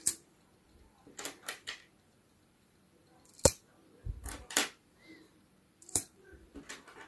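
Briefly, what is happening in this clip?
Coins dropped one by one into a floating aluminium-foil boat already full of coins, each landing with a sharp metallic clink. About a dozen clinks come at irregular intervals.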